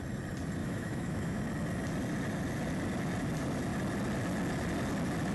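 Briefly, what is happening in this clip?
Outdoor propane burner under a crawfish boil pot burning at high flame.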